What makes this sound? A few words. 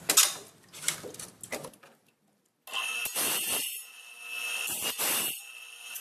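tile saw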